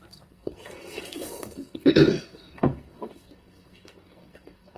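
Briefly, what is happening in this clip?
Two people eating rice-vermicelli noodle soup at a table: quiet chewing and slurping of noodles, with spoons and forks clicking against ceramic bowls.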